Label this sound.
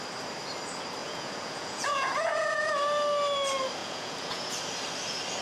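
rooster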